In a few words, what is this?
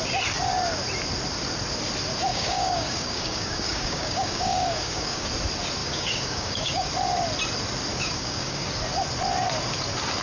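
bird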